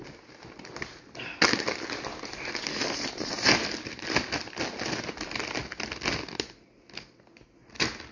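Ruffles potato chip bag of metallized plastic film crinkling as it is gripped and pulled open at its sealed top. The crackling is loudest from about one and a half to six and a half seconds in, with a few lighter rustles after.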